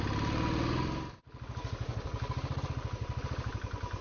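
Motorcycle engine running under way on a rough road, its pitch rising a little in the first second. The sound cuts out abruptly about one and a half seconds in, then returns as a steady, fast pulsing engine beat.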